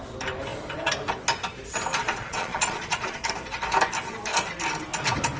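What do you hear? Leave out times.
A ratchet wrench clicking rapidly as a hex nut is run onto a base-plate mounting bolt.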